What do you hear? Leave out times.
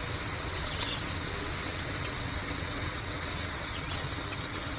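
Insects buzzing in a steady high-pitched chorus.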